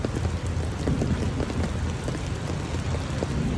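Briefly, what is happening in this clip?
Steady rain falling on pavement, an even hiss dotted with many small drop ticks, over a low steady rumble.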